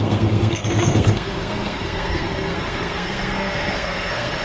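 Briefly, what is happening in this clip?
Metalworking machinery running steadily.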